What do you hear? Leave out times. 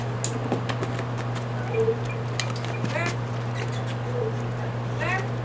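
Steady low hum of room equipment, with scattered light clicks and taps as a large dog moves and sniffs right up against the microphone, and a few short high squeaks.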